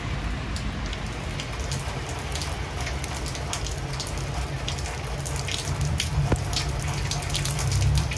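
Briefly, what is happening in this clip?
Heavy rain pouring, with many individual drops pattering sharply on a surface close by over a steady low rumble.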